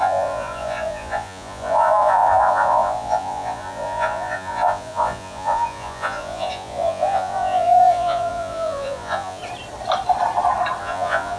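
Tinny soundtrack of a children's puppet show played through a tablet's small speaker: irregular clicking and ticking with short tones, and a long, slowly falling tone about seven and a half seconds in.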